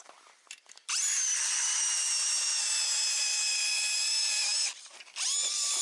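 NANWEI cordless drill turning an ice auger through lake ice: a steady motor whine for about four seconds, then a second short run a moment later that spins up quickly.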